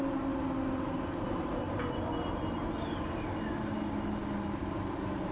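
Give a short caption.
Transperth A-series electric multiple unit heard from inside the carriage as it slows: the traction motors whine in several tones that slowly fall in pitch, over a steady rumble of wheels on the track, as the train brakes for a station stop.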